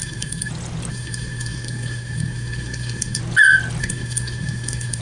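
Water trickling and dripping in a baby red-eared slider turtle tub, over a steady low hum. One short, high, pitched chirp about three and a half seconds in.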